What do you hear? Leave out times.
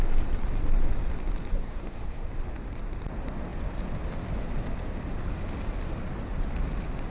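Steady rushing hiss with low rumbling gusts from wind and propeller wash on a flying quadcopter's onboard microphone.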